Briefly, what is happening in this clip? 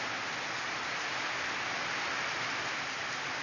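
Heavy storm rain with strong wind.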